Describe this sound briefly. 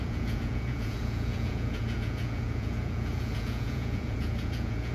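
Steady low machine hum that does not change over the whole stretch, with faint light clicks now and then.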